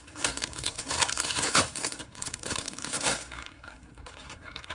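Plastic jewelry packaging crinkling and crackling as it is handled, a dense run of quick crackles for about three seconds that then dies down to lighter rustling.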